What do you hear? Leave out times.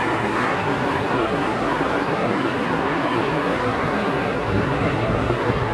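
River rapids: white water rushing steadily over rocks.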